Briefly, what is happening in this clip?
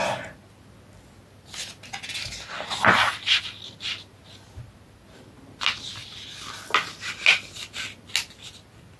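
A sheet of paper handled and folded on a wooden table: intermittent rustling and sliding as it is smoothed and creased, with a few sharp clicks.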